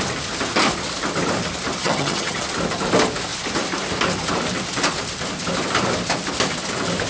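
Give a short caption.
Steady rain on a corrugated tin roof, with irregular sharp drop hits on the metal, and a bird calling through it.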